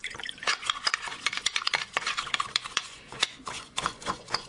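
Brush scrubbing the wet carburetor body of a 1940 Chevy truck over a bucket: quick, irregular scrubbing strokes with clicks of the brush against the metal.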